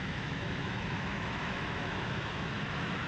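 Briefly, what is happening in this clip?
Harrier jump jet hovering, its Rolls-Royce Pegasus turbofan running loud and steady at hover thrust, with a higher whine that slowly swells and fades.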